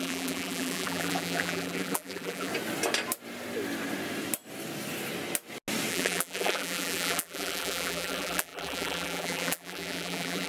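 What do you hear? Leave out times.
Hammer blows on a red-hot steel axe-head blank lying on a steel post anvil.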